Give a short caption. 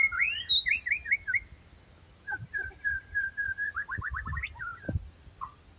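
White-rumped shama singing in varied phrases of whistles, slurred notes and quick trills, with short pauses between them.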